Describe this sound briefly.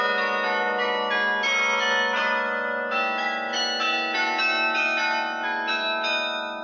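Carillon played from its baton keyboard: many tower bells struck in quick succession, ringing on and overlapping one another.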